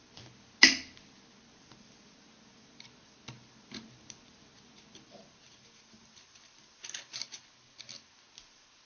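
Small metallic clicks and ticks of an Allen wrench being fitted into and turned in the rib screws on a Browning Buck Mark .22 pistol's barrel. One sharp click about a second in is the loudest, with a few lighter ticks after it and a quick cluster of small ticks near the end.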